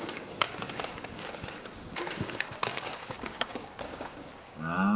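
Inline skate wheels rolling over stone paving, with scattered sharp clicks and knocks from the skates on the tiles and ledge. Near the end, a loud short shout.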